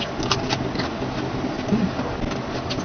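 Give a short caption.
Close-miked eating sounds: chewing fried food.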